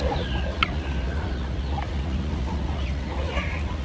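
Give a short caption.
Chickens in the background: scattered faint clucks and short high chirps over a low steady hum.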